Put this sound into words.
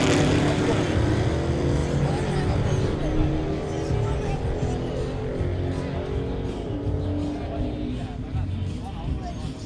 Soundscapes > Other
Wildcards Drag Race 2025
Left: DPA 4055 Kick-Drum Microphone Right: AUDIX D6 Portable audio recorder: Sound Devices MixPre-6 II Wildcards Drag Race, which took place on August 17, 2025, in Estonia, on the grounds of the former military airfield in Klitsi. I carried out several tests with different microphones and various setups. This particular clip was made using one specific configuration.
Drag, Race, Wildcards